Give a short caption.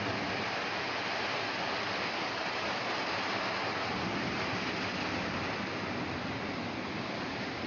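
Sea surf breaking and washing over a rocky shore: a continuous rushing of waves that swells louder several times as bigger waves come in.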